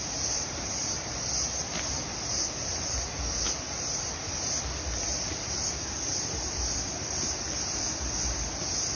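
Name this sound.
insects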